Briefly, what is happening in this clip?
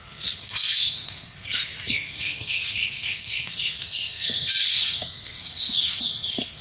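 Birds calling.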